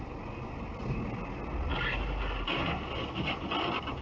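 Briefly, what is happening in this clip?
Dashcam recording of road and engine noise heard from inside a moving vehicle.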